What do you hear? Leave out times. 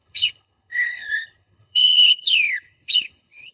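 Oriental magpie-robin singing.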